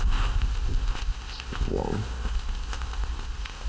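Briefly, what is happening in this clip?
Rain falling on leaves and clothing, with a steady low rumble of wind on the microphone.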